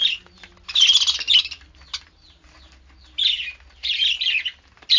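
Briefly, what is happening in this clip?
A flock of budgerigars chirping, many short calls overlapping in quick succession, with wing flutters as birds fly between perches and feeding bowls.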